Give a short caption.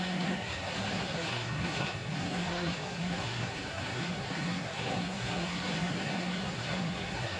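Electric blender running, grinding onion, garlic, bird's-eye chillies, dried shrimp and grated coconut with a little water into a spice paste.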